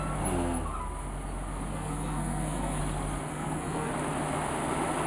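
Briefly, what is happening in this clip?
Diesel engine of a loaded International logging truck running as it drives off.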